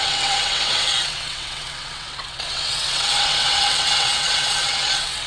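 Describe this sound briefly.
Handheld angle grinder grinding the edge of a steel flange plate in several passes, a steady motor whine under the hiss of the disc on metal, with short pauses between passes.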